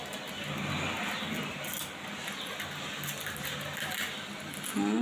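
Rose-ringed parakeet nibbling a biscuit held in its beak: faint crackling and crunching with a few sharp clicks. Near the end comes a short, louder rising call.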